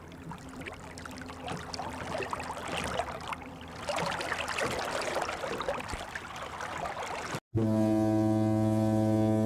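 Canal narrowboat running on the water: outdoor noise over a faint, steady low engine hum. About seven and a half seconds in, a deep ocean liner's horn sounds one long, steady blast of about three seconds, then fades away.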